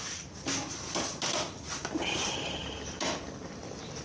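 A few sharp knocks and clacks of a ceramic bowl being handled over a stove, with a brief high chirp a little after one and a half seconds in.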